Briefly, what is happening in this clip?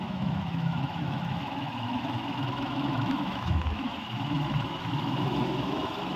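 Engine of a moving two-wheeler running steadily while riding, with road and wind noise.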